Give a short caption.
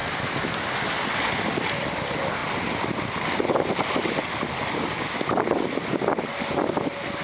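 Water rushing and spraying off a Hurricane 5.9 beach catamaran's hull as it sails fast, with wind buffeting the microphone in uneven gusts.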